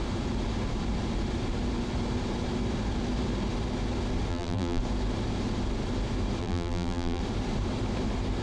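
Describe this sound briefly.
Car interior noise while driving: steady engine and tyre-on-road noise, mostly low in pitch and even throughout.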